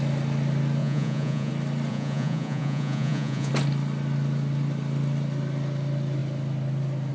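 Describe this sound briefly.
Four-wheeler (ATV) engine running steadily as it drives off, slowly growing fainter.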